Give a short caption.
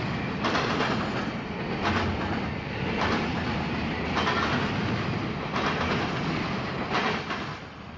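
Double-stack container well cars of a passing freight train rumbling by, with the wheels clacking over the rails in an irregular run of knocks.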